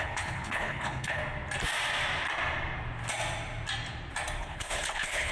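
Metal clicks and clacks from a panic exit device's push bar being worked by hand, its latch mechanism snapping as it moves; a louder rattling clatter about one and a half seconds in. The mechanism is still working.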